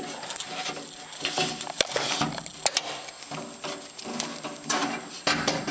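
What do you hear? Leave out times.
Handling noise as an electrical cable is fed through a drilled hole in a steel cabinet panel: irregular knocks, clicks and scraping of the cable and hands against the metal.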